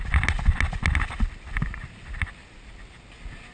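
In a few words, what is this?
clicks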